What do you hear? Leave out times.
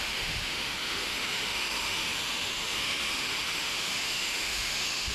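Garden-hose spray nozzle hissing as a jet of water hits the fins of an air-conditioner condenser coil, rinsing off foaming coil cleaner.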